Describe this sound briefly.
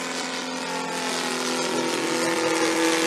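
Saito FG-61TS 61 cc horizontally opposed twin-cylinder OHV four-stroke petrol engine of a 25%-scale radio-controlled Piper Pawnee, turning a 22×10 propeller in flight. It is heard passing.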